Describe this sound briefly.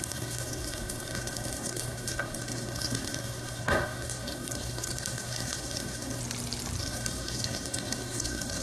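Butter and peanut oil frying with a steady sizzle in a small nonstick saucepan, with chopped garlic frying in the fat. A few sharp clicks or knocks cut through.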